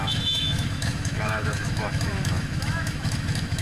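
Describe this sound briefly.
A Harley-Davidson Iron 1200's air-cooled V-twin engine running steadily, with voices faintly over it.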